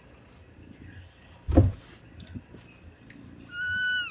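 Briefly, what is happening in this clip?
Newborn kittens crying in high, thin squeaks that rise and fall, several separate cries.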